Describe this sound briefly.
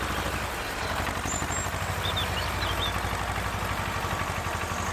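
Birds chirping, with a few light clicks as small bricks are set into a toy trailer.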